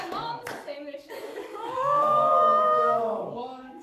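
A small group clapping and cheering with excited high-pitched shouts. The clapping thins out within the first second, then several voices join in one long, loud cheer about two seconds in that fades before the end.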